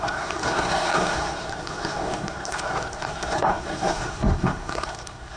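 Cardboard shipping box being torn open and bubble wrap crinkling, with a sharp knock about three seconds in and a heavier, deeper thud a second later as a bubble-wrapped rifle is pulled out of the box.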